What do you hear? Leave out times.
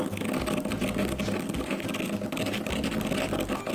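Wooden pestle grinding coarse salt in a stone mortar.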